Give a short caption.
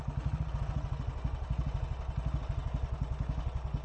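1943 Royal Enfield WD/CO's 350cc single-cylinder overhead-valve engine running steadily while the motorcycle is ridden.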